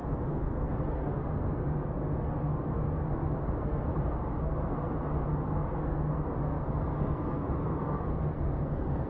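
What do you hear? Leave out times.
Steady engine and tyre-on-road noise of a car driving at speed, heard from inside the cabin as it travels through a road tunnel.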